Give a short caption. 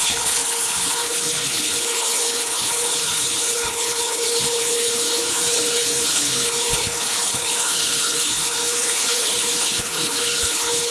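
Upright vacuum cleaner running steadily on carpet, its motor a constant whine, with scattered crunching and crackling as debris is sucked up the hose.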